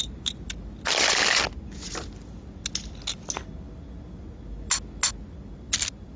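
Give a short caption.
Poker chips clicking as they are handled: scattered sharp clicks, with a few longer rattling runs.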